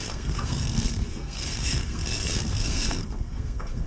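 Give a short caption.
Wind buffeting the microphone on a small open boat at sea, a steady low rumble.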